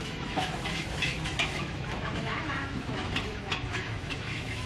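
Metal wok spatula knocking and scraping against a black wok as the fried rice vermicelli is served out: a handful of short, scattered clanks over a steady low rumble.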